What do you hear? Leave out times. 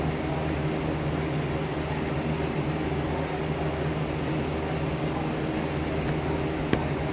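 Electric fan running steadily: a constant whir with a low, even hum.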